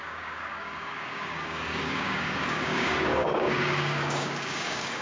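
A road vehicle passing, its sound building gradually to a peak about three and a half seconds in and then fading.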